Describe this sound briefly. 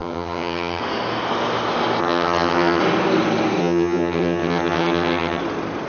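Jet engines of an Airbus A330-200F freighter climbing away after takeoff.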